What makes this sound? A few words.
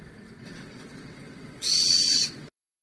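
birds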